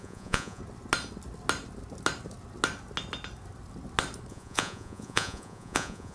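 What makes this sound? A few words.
hammer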